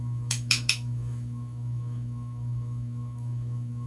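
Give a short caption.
A steady low electrical hum. A few sharp clicks break through it.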